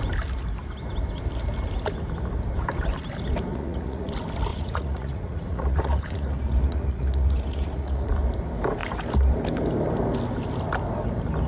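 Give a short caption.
Kayak paddling: the paddle blades dipping and splashing in the water stroke after stroke, over a steady low rumble of wind on the microphone. A few sharp knocks stand out.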